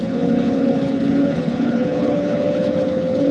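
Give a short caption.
Tugboat diesel engine running steadily under load while pushing a barge, a loud low drone whose pitch wavers slightly.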